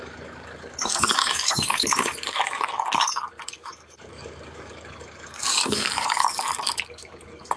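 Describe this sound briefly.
Car tyre rolling slowly over wet, gritty pavement, crackling and crunching in two loud spells.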